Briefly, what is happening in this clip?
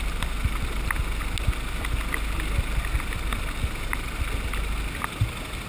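Low steady rumble of a small aluminium rescue boat with an Evinrude outboard moving slowly through floodwater, with scattered sharp ticks now and then.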